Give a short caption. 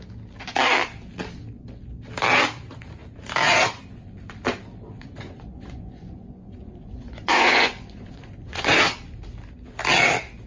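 Packing tape being pulled off a handheld tape dispenser in about a dozen short, loud rips, as tape is run over a bubble-wrapped box.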